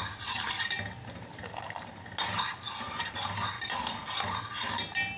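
Metal spoon stirring jelly into hot water in a stainless steel pot, dissolving it. The spoon scrapes and knocks against the pot's sides, with a sharp knock about two and a half seconds in and a loud ringing clink near the end.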